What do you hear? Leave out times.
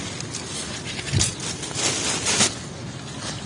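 Hand pruning shears cutting grapes from the vine.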